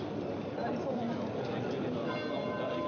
Mechelen, Belgique - Mechelen main square
Quiet discussions on the bar terraces, sun is shinning, very much wind, the bell is ringing twelve.